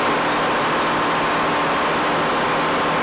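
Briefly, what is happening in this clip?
Detroit Diesel 6-71 two-stroke inline-six diesel running steadily and loudly, shortly after a cold start made without ether.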